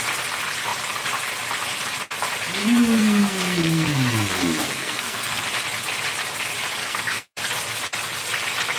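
Food frying in oil in a pan on the stove, a steady sizzle. About two and a half seconds in, a woman's voice glides down in pitch once, for about two seconds.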